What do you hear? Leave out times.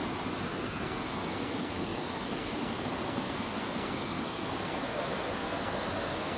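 Waterfall and the stream cascading over boulders below it: a steady rush of falling water that grows gradually louder.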